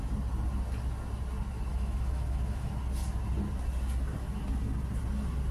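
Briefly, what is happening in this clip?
Steady low rumble of a GWR Class 800 Intercity Express Train running, heard from inside the coach.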